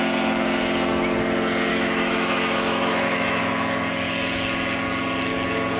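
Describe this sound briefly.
Earthstar Laughing Gull ultralight flying overhead, its single-cylinder two-stroke Rotax 277 engine and propeller droning at a steady pitch.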